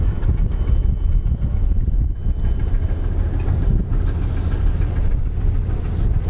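Wind buffeting the microphone, a loud low rumble that flickers rapidly in strength, over the open-water noise of a harbour.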